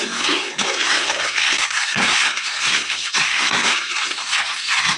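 Clear plastic packaging crinkling and rustling as plastic-wrapped suit pieces are handled and pulled from a plastic bag, in irregular rustles with louder crackles about two seconds in and again near four seconds.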